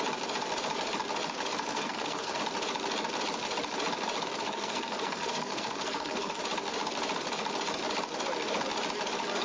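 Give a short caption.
Homemade two-stage compressed-air engine, converted from an old two-stage air compressor, running steadily with a rapid, even clatter and a steady high tone under it. The clatter comes from heavy valve springs slapping the valves against the cams.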